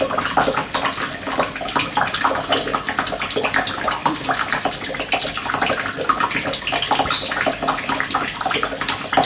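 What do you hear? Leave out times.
Kitchen tap running into a sink, with steady splashing and spattering as a cockatoo bathes under the stream.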